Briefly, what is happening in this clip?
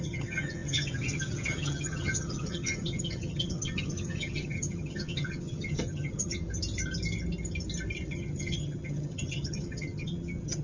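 Filtered Jet-A fuel dripping and trickling from a Mr. Funnel filter funnel's outlet tube into a glass jar. The drips are faint and irregular, over a steady low hum. This is clean fuel passing the funnel's water-and-sediment filters.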